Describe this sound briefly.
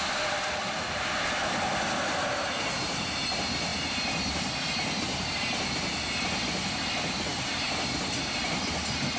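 Long container freight train passing close by at speed.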